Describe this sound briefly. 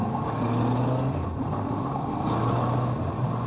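Kawasaki motorcycle engine running under way, holding a steady note with a few rises in pitch as it accelerates.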